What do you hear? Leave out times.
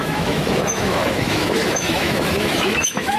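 A Thomas the Tank Engine replica locomotive and its wooden passenger coaches rolling past at close range, wheels clattering over the rail joints in a steady run of clicks.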